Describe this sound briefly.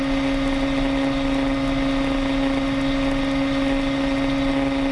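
A vehicle's engine and drivetrain hum at a steady pitch while it cruises at highway speed, over a constant rush of road and wind noise.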